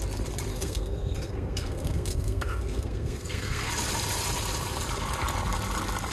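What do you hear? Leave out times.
Beaten egg sizzling as it fries on a hot iron tawa over a wood fire.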